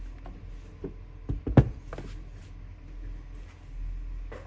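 A few handling knocks and clicks, the loudest about two seconds in, over a steady low hum.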